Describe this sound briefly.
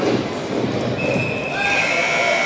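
Arena hockey play heard from behind the glass.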